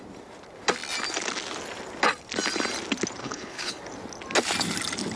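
Frozen river ice being broken up: several sharp cracking strikes, with glassy clinking and crackling of ice pieces in between.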